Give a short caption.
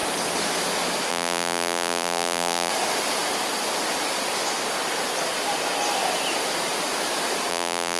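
Steady, even hiss of forest ambience.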